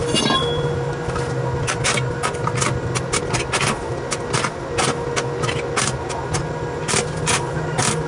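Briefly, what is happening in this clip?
Arc welder tack-welding the corners of a square steel tube frame: irregular sharp crackles and clicks as the arc is struck and broken, some in quick runs, over a faint steady hum.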